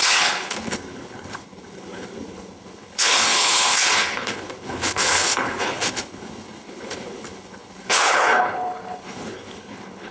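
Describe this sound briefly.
Compressed air hissing from an air-line inflator gun with a pressure gauge, in three sudden bursts.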